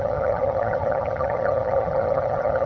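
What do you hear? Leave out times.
Stream water rushing, heard underwater: a steady, muffled wash with a low rumble beneath it.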